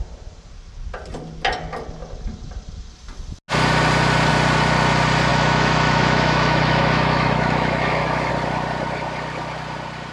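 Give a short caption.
A few light clicks of metal parts being handled.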